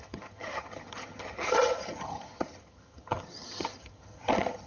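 Cardboard shipping boxes being handled and set down on a tabletop: a few dull knocks and scrapes, the loudest about one and a half seconds in, with light rustling between.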